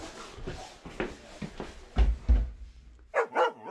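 Knocks, rustles and footfalls of someone moving about a small room, with two heavier thumps a little past one and a half seconds in. Near the end a dog barks twice in quick succession.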